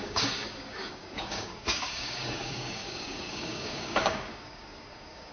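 Plastic rotary friction (spin) welding machine working through a weld cycle: sharp mechanical clicks and clunks over a steady running noise. The noise drops away after a last clunk about four seconds in.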